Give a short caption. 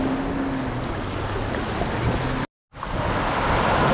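Surf breaking and washing up a beach, swelling as each wave comes in, with wind buffeting the microphone.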